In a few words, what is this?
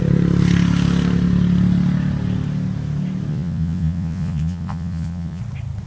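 vehicle engine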